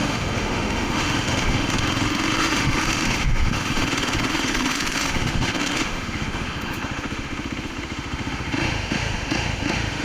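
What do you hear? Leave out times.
Dirt bike engine running as it is ridden along a rough trail, its revs rising and falling over and over, with a few sharp knocks along the way.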